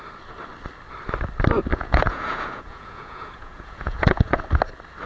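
Seawater sloshing and splashing among concrete tetrapods of a breakwater, with a few sudden louder splashes or rushes about one and a half seconds in and again about four seconds in.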